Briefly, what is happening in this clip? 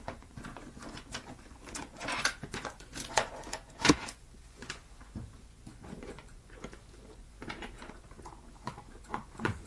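Irregular clicks, taps and light knocks of hands working at a desk, scattered with short gaps.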